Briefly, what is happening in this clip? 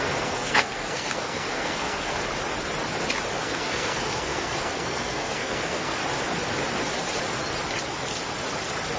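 Steady rush of flowing river water.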